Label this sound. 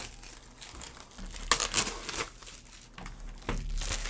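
plastic wrap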